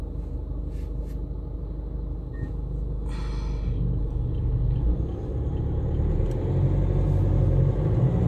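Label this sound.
tram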